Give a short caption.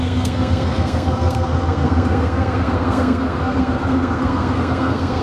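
Freight train hopper wagons rolling past: a steady rumble of steel wheels on the rails.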